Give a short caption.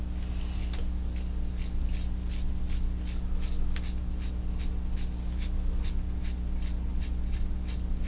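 Thumb flicking the bristles of a paint-loaded toothbrush to spatter acrylic paint onto a canvas.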